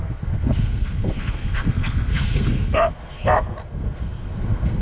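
Small dog barking a few short, sharp times, with two barks close together about three seconds in, over a steady low rumble.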